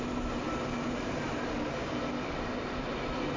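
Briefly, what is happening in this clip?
Sydney Trains double-deck electric suburban train passing close by: a steady, loud noise of wheels running on the rails with a low, even hum underneath.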